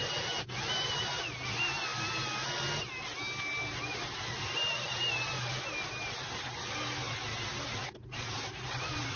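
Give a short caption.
Cordless drill spinning a wire wheel against a string trimmer's metal drive shaft, wire-brushing the shaft before it is polished. The motor's whine wavers as the load changes. It stops briefly a few times.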